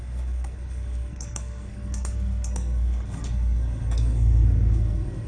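Clicks from a computer mouse and keyboard, a dozen or so short sharp ones scattered unevenly through. A low rumble swells about three and a half to four and a half seconds in and is the loudest sound.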